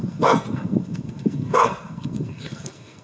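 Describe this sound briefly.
Dogs barking in quick bursts of several sharp barks, again and again, as they play-fight.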